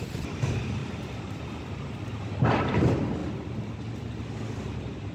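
Wet city-street ambience: a steady outdoor hiss with faint traffic, broken by two sudden loud thumps on the microphone about two and a half and three seconds in.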